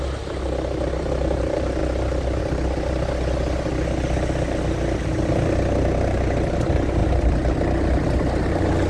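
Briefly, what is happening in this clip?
A car engine running steadily as the car moves slowly through shallow floodwater, with the wash of water around the tyres.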